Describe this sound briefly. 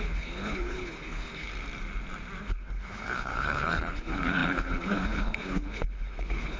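Motocross bike engine heard from onboard, revving hard and backing off again and again as the rider accelerates, shifts gear and slows for turns.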